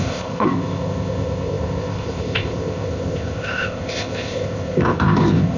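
Wooden spatula scraping and knocking against an aluminium pot as fried taro pieces are lifted out of the oil, with a louder clatter of the pot and spatula about five seconds in, under a steady low hum.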